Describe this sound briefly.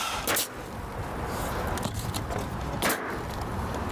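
Pneumatic roofing nailer driving nails through an asphalt shingle: about six sharp shots, spaced irregularly, over steady background noise.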